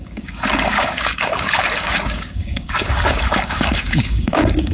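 Shallow water sloshing and trickling in two stretches of a couple of seconds each, with one sharp, louder sound near the end.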